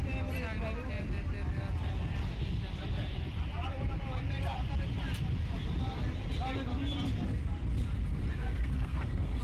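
A passenger train running along the track, heard from inside the carriage at an open window as a loud, steady low rumble. Voices are faint behind it.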